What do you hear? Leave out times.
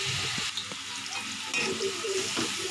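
Chicken pieces sizzling as they fry in oil in a metal kadai, stirred with a slotted metal spatula, with a few sharp clinks of the spatula against the pan.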